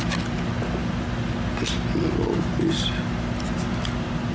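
Steady low background hum, with a few faint clicks as trading cards are flipped by hand.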